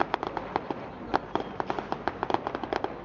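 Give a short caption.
Fireworks display with aerial shells bursting overhead.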